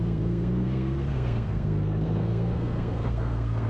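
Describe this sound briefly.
BMW motorcycle's boxer-twin engine heard from the rider's seat, pulling away and running through the gears: its pitch rises and drops several times as it accelerates and shifts, over a steady rush of wind and road noise.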